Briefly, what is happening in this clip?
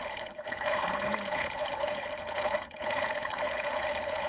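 Gammill longarm quilting machine running and stitching.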